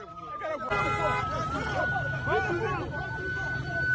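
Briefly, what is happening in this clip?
Street crowd shouting and chattering over a steady, high siren tone that wavers slightly in pitch.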